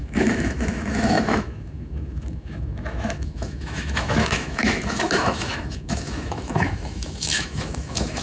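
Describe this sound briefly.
A cardboard parcel being opened by hand: packing tape torn and cut and cardboard flaps scraping, coming in several bursts of rustling with a few sharp clicks.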